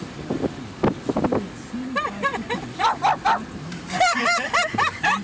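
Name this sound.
human voice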